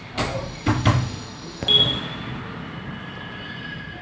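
A few faint, soft knocks and bumps in the first two seconds, the last with a brief high tone, then faint steady room noise.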